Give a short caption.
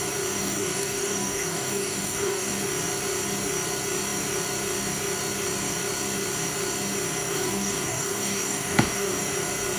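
KitchenAid stand mixer running with its wire whisk beating cream-cheese batter in a steel bowl.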